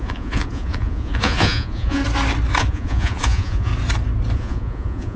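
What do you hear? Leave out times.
Plastic food packaging handled on a counter: a cherry-tomato clamshell clicking and a plastic bread bag crinkling.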